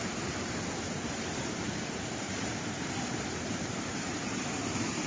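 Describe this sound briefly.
Floodwater from heavy rain rushing as a torrent down a concrete channel, a steady, loud rush of water.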